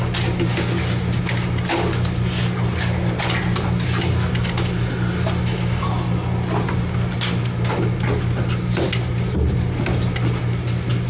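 Scattered clicks and knocks from a laptop and cables being handled and plugged in at a lectern, over a steady low hum. The sharpest knocks come about two seconds in, around nine and a half seconds in and near the end.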